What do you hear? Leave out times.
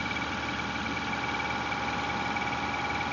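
Rear-mounted diesel engine of a Blue Bird Wanderlodge bus catching just after a start and running steadily at idle, on a test run after its water pump was fixed.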